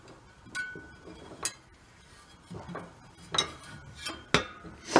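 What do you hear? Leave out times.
Scattered metallic clicks and clinks as the moped's wire-wheel hub, axle and small steel bearing parts are handled during reassembly of the hub's loose-ball bearings.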